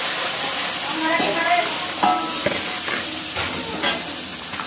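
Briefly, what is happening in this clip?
Food frying in hot oil.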